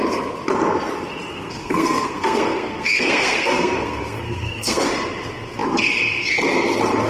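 A tennis ball struck by hand and hitting the concrete walls and floor of a covered frontón court during a rally. About eight sharp, unevenly spaced thuds, each with a hall echo.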